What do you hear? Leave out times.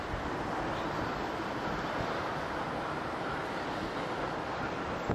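Jet engine noise from a Boeing 737-700's CFM56 turbofans on final approach, a steady roar-like hiss as the airliner flares just above the runway, with wind buffeting the microphone.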